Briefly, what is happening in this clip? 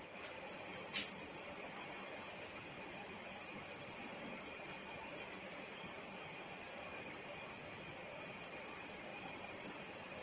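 A cricket trilling: one high, fast-pulsing tone that never breaks.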